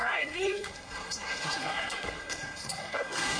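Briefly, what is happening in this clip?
A basketball bouncing on a hardwood gym court, with sneakers squeaking and players' distant shouts, echoing in a large hall.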